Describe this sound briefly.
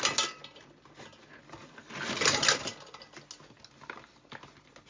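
A spoon and a stainless steel pot clinking and scraping while salt is stirred into water.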